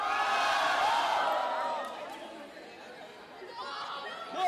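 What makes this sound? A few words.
crowd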